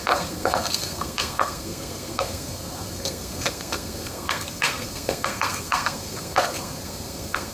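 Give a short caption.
Homemade slime being stirred in a small plastic bowl with a stick.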